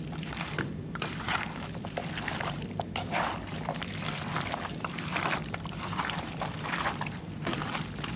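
Wet squelching and sloshing from hands working seasoning into raw meat in a bowl, in irregular squishes over a faint steady low hum.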